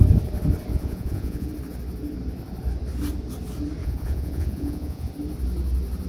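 Orange neon coloured pencil scratching on paper in short back-and-forth strokes while shading in a circle, with a soft bump in the first second.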